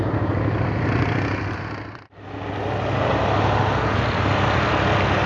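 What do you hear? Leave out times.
Max II 6x6 amphibious ATV's engine running steadily as it drives on a snowy slope.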